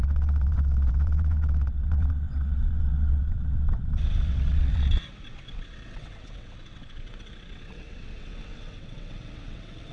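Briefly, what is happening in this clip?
Small motorcycle engines riding in slow town traffic.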